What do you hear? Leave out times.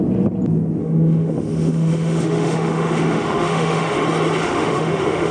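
A boat's engine drones steadily at sea.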